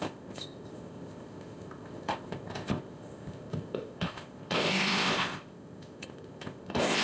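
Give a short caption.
Light knocks and clicks from handling the blender cup and fruit.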